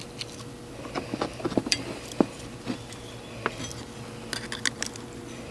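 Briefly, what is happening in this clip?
Scattered light clicks, taps and small rattles of wires and terminal connectors being handled as an ATV's CDI ignition wiring is hooked up, with a faint steady hum underneath.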